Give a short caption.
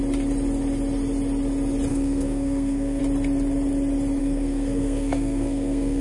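Steady mechanical hum of a longline fishing boat's machinery, including its hydraulic line hauler, as a rope longline is hauled in, holding one even pitch throughout, with a few faint clicks.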